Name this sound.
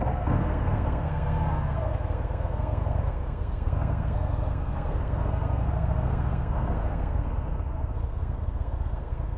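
motorcycle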